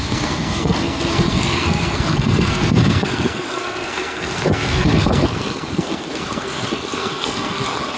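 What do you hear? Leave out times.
Riding a bicycle on an asphalt path: wind buffets the microphone in gusts over the steady rolling noise of the tyres.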